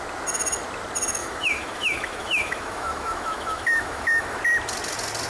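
Common nightingale singing a varied phrase built of repeated notes: a few thin high notes, three loud down-slurred whistles, four soft low notes, three more loud notes, then a dry buzzy trill near the end.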